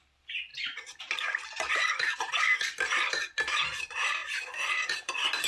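Metal spoon stirring coffee in a ceramic mug, clinking repeatedly against the sides for about five seconds, starting about half a second in.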